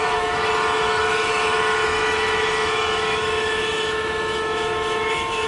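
Fairly quiet, steady street-traffic background at a roadside bus stop, with a constant droning tone of several pitches that holds unchanged throughout.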